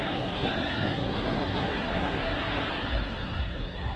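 Small surf waves breaking and washing up a sandy beach: a steady rushing wash that eases slightly near the end.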